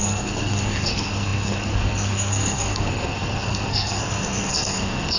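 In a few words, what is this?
sparrow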